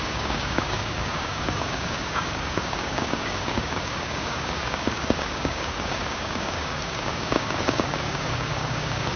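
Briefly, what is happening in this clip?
Heavy tropical rain falling on pavement and parked vehicles: a steady hiss dotted with frequent sharp drop ticks, over a faint low hum.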